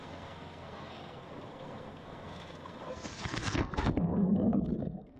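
Wind and water rushing past a sailboat under way. About three seconds in, the camera plunges into the sea with a loud splash and bubbling, followed by the muffled rush of water heard underwater.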